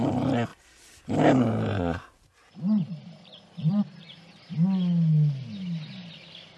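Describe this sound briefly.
Animal calls.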